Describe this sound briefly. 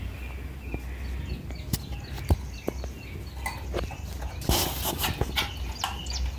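Birds chirping in the background, some in quick repeated series, with occasional sharp clicks and taps from small parts and wires being handled.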